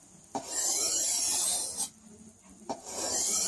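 Knife blade drawn along a sharpening stone in two even rasping strokes, each about a second and a half long with a short pause between. The smooth, sweet rasp is what the sharpener takes as the sign that the edge angle is being held correctly.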